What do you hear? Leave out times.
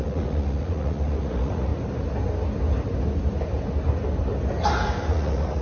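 Train station ambience.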